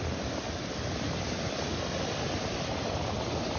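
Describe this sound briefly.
Small Atlantic waves breaking and washing up the beach in a steady rush, with wind buffeting the microphone.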